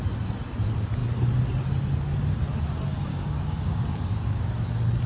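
A car running, with a steady low engine hum and road noise.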